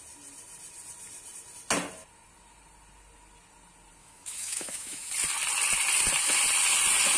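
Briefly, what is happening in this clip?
Cooking sounds at a pan or pot: a cluster of utensil clinks and knocks, two more knocks a little later.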